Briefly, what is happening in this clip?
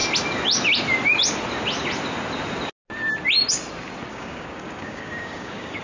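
Male golden whistler singing: repeated phrases of clear whistled notes, many ending in a sharp upward whip-crack, over a steady background hiss.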